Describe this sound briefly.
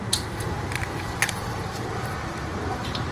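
About five faint, sharp clicks at uneven intervals as a pair of scissors is handled.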